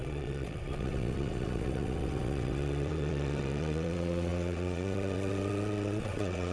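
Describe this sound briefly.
Kawasaki Z900RS inline-four with a full-system exhaust, idling.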